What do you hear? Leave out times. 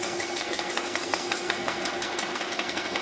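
Hydraulic breaker on an excavator hammering a thick concrete bunker wall in rapid, steady blows, with the excavators' diesel engines running underneath.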